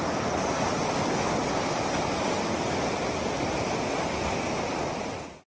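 Swollen, fast mountain stream rushing over rocks in whitewater, a steady rushing noise from high water. It fades out and cuts to silence about five and a half seconds in.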